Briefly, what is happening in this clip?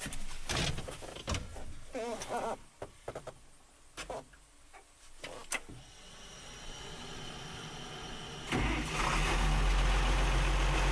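Clicks and knocks in a tractor cab.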